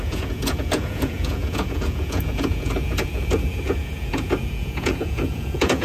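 Hand ratchet with an 11/32-inch socket tightening the bracket's small flange bolt, its pawl clicking in short irregular runs as the handle swings back, with a louder double click near the end.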